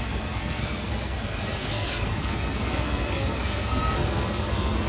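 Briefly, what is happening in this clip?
Woodmaster automatic corner-block cutting and drilling machine running: a steady motor hum.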